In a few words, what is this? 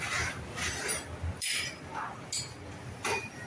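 handled objects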